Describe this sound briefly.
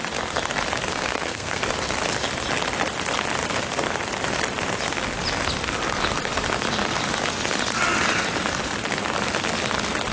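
Steady rain pattering on the ground and surfaces, a dense hiss of small drop ticks.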